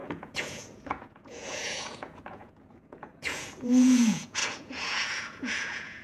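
Two plastic action figures mashed and scuffed together in a play fight: rough scuffing bursts and a few sharp clicks, with a short falling grunt from a voice about three and a half seconds in.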